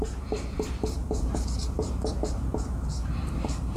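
Marker pen squeaking on a whiteboard as a word is written, in quick short strokes about four a second that stop shortly before the end.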